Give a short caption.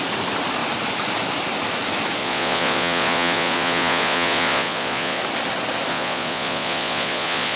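Forest stream rushing over a small rocky cascade.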